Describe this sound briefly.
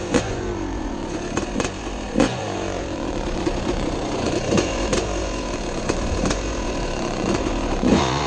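Yamaha dirt bike engine under way, its revs rising and falling with the throttle, with sharp knocks and clatter from the rocky trail under the bike.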